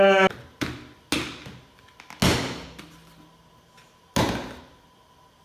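A brief crying wail, then four sharp knocks a second or two apart as a plastic wipes canister is flipped and lands on a ping-pong table.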